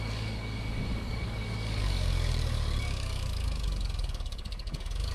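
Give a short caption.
Eicher tractor's diesel engine running steadily as it hauls a trailer loaded with wood.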